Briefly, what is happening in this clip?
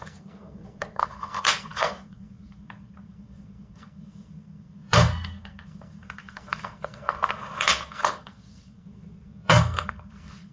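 Plastic clicks and clacks of a toy foam-dart blaster's mechanism being worked by hand.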